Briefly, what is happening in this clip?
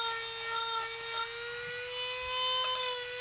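Dremel rotary tool running at high speed with a sanding attachment, rounding down carved wood. A steady high whine whose pitch wavers slightly as the tool bears on the wood.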